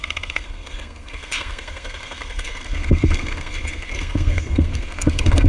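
A burst of rapid, evenly spaced full-auto airsoft gunfire lasting about a second, then a pause. From about three seconds in come irregular loud knocks and bumps, close to the microphone.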